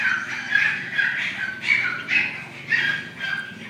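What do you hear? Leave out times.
Black and tan Pomeranian yipping and barking over and over in short, high-pitched barks.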